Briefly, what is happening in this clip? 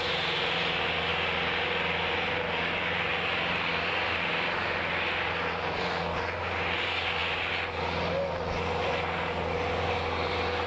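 Turbocharged diesel engine of a Preet 6049 tractor running hard under heavy load, dragging two harrows through soil.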